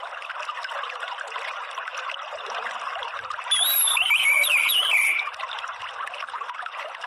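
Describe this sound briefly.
Orange-headed thrush giving short, rapid trilling phrases.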